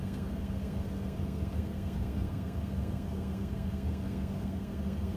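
Steady cabin noise inside an Embraer E145 on the ground before takeoff: a constant hum over a low rumble, from the engines at idle and the cabin air system.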